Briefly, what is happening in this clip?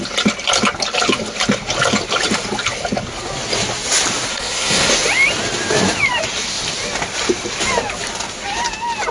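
A Kangal dog lapping lukewarm, watered-down mash from a plastic bowl in quick, repeated laps.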